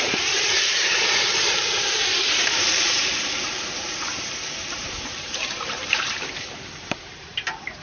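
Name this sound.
rooster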